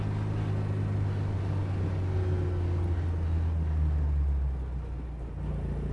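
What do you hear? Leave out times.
Austin Healey 100M's 2.7-litre four-cylinder engine running on the road.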